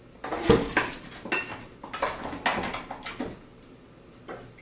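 Kitchen containers and utensils being handled: a run of clinks and knocks for about three seconds, then a couple of fainter knocks near the end.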